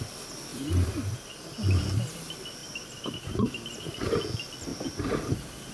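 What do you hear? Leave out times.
Lions growling and snarling over a buffalo kill.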